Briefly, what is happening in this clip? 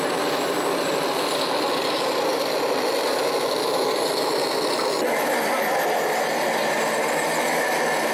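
1:16 scale RC tank models driving, a steady mechanical whirring from their small electric drives.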